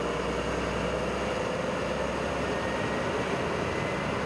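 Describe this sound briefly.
A diesel train running past the platform, a steady mechanical rumble with an engine note that rises slowly in pitch as it gathers speed.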